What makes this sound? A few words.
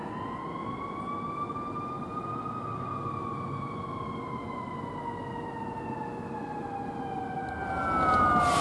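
siren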